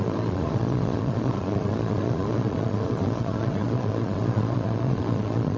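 Diesel-electric locomotive running as it moves slowly past at close range, its engine a steady low hum. Heavy rain hiss is mixed in.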